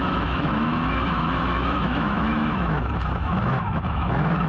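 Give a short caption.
Rallycross buggy engine heard from on board: idling steadily.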